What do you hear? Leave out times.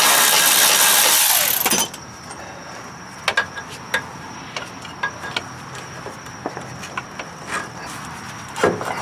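A hand ratchet wrench clicking in quick strokes.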